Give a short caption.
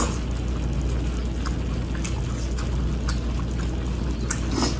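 Eating sounds: wet chewing and slurping of glass noodles, with scattered short clicks of chopsticks on a plate, over a steady low hum.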